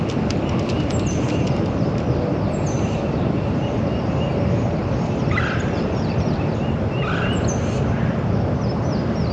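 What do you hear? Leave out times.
Birds calling in the background.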